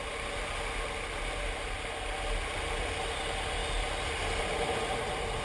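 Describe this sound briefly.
Motorcycle engine running steadily at road speed, with wind noise on the microphone.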